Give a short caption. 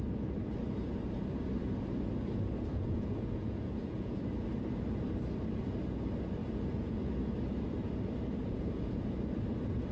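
Steady low rumble of tyres and engine heard from inside a car's cabin while driving on a highway.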